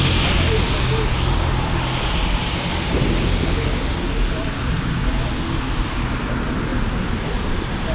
Walking in the streets of Friedenau on New Year Eve, fireworks have already started here and there, few people in the streets, angry policeman (Roland R-07+CS-10EM)